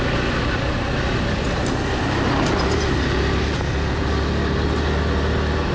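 Motorcycle engine running steadily under way, a continuous low drone mixed with road and wind noise.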